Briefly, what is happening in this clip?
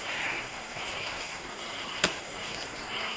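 Night insect chorus of crickets: a continuous high steady buzz.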